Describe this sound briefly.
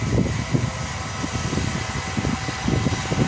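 Wind buffeting the microphone, an uneven low rumble that swells and dips, with a few faint steady high tones underneath.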